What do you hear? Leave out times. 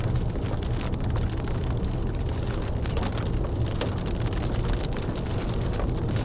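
Rain hitting a vehicle's windshield, many sharp drop ticks over a steady low rumble.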